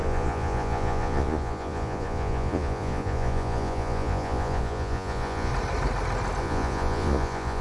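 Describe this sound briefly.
Medium-duty tank truck's engine idling steadily.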